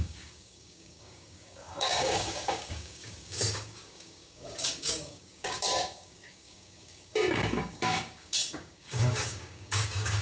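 Metal kitchenware clattering: spoons clinking against stainless steel bowls and a metal lid set onto a steel cooking pot, in a string of separate clanks spread over several seconds.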